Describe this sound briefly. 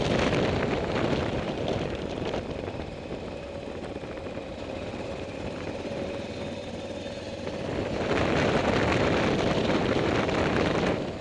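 Motorcycle on the move.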